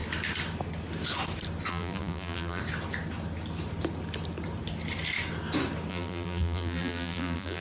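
Close-up chewing and crunching of Flaming Hot Monster Munch, a baked corn crisp, with short crisp crunches at irregular intervals.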